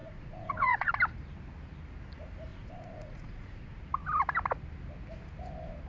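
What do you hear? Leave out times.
Domestic tom turkeys gobbling close by.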